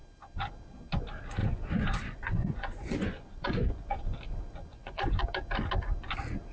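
Light metallic clicks and knocks at irregular intervals, with a quick run of clicks about five seconds in: the timing chain and a chain guide of a 2008 Volkswagen GTI engine being handled and fitted by hand.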